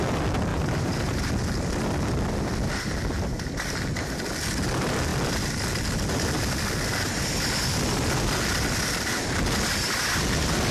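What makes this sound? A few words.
wind and skis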